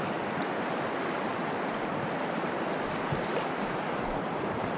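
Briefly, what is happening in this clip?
Stream water rushing at a steady, even level.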